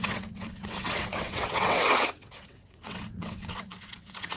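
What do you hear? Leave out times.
Thin printed paper being torn by hand into small pieces, with crinkling rustles as it is handled.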